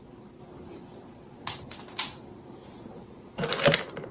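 A few short, sharp clicks on a ceramic tile floor about two seconds in, then a brief cluster of clicking and clatter near the end: small dry cat treats landing and skittering on the tiles.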